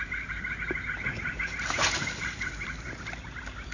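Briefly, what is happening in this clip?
A steady chorus of frogs calling in rapid pulsing trills from the swamp.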